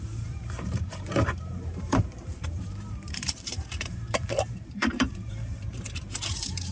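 Small hard objects being handled and set down on the hard plastic fold-down shifter table: a plastic herb grinder and a glass jar, giving scattered clicks and knocks, the loudest about one and a half seconds in and a quick pair about four and a half seconds in.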